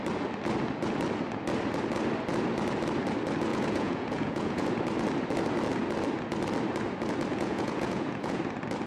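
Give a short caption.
Fireworks display.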